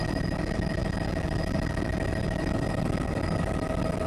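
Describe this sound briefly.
Helicopter in flight heard from inside the cabin: a steady drone of engine and rotors with several high, constant whining tones over it.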